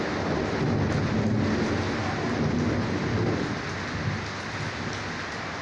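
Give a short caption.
Steady rain hissing.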